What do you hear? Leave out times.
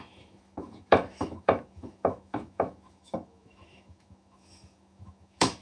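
Wooden rolling pin rolling out a round of dough on a countertop.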